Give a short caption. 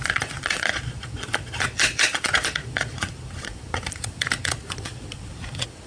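A plastic applicator scratching pressed eyeshadow out of the pans of a toy makeup palette, in short patches of scraping.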